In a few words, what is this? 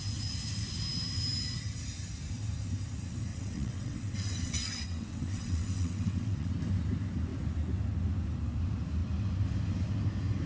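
freight train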